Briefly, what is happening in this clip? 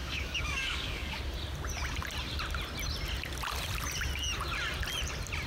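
Birds chirping and twittering continually in many short, high notes, over a low background rumble.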